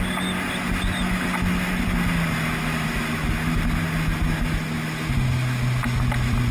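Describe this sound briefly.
Jet ski engine running at speed.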